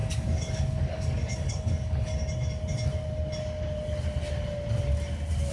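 Yurikamome rubber-tyred automated guideway train heard from inside the cabin while running: a steady low rumble with a motor whine that slowly falls in pitch, and faint scattered ticks.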